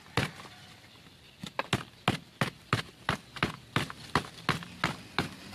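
A plastic bucket used as a plant pot being knocked on its side by hand: two knocks, a pause of about a second, then a steady run of about three knocks a second. The knocking is meant to loosen the hard, long-compacted potting media so the ficus root ball will slide out.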